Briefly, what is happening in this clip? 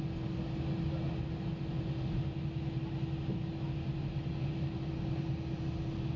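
Airbus A319 cabin noise while taxiing, the jet engines at idle: a steady low hum with one held tone, heard inside the cabin over the wing.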